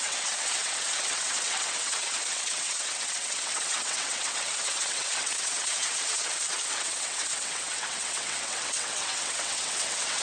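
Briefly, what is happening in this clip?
Hail mixed with heavy rain pelting a shingled roof: a loud, steady, dense hiss of small impacts.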